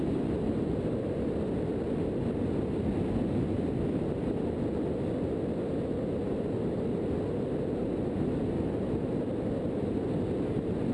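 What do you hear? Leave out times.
Piper J3 Cub's engine and propeller running steadily in flight, mixed with heavy wind rush over the outside camera's microphone.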